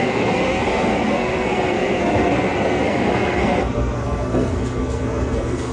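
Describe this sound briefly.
Passenger train running, a steady rumble of wheels and motors inside the carriage.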